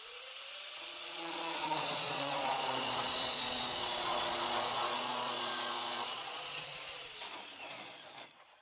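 Corded angle grinder switched on and trimming the end of a steel tube, a loud grinding hiss over the motor's whine. The motor's pitch drops as the disc bites into the metal and rises again when it comes off about six and a half seconds in; then the grinder is switched off and winds down near the end.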